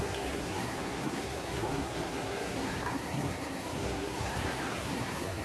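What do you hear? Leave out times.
Wave-pool wave machine running: churning pool water with a steady rushing, splashing wash.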